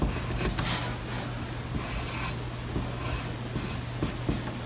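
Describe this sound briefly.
Pencil scratching on paper in short, irregular strokes, faint, as a figure drawing is sketched and shaded.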